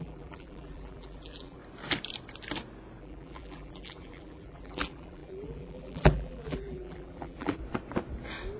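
Hands handling and opening a cardboard camcorder box: scattered clicks, taps and scrapes, with the loudest knock about five and a half seconds in.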